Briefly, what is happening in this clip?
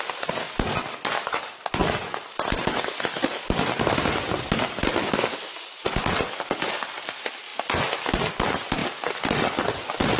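Aerial fireworks display by Pirotecnia Ricardo Caballer (RICASA).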